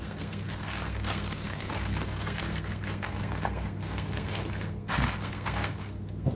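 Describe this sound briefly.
Baking paper crinkling and rustling as hands tuck and press it down into a glass baking dish, in stretches broken by short pauses.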